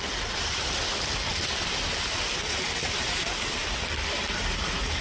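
Gusty wind ahead of an approaching hurricane, rushing steadily and buffeting the microphone with a low rumble.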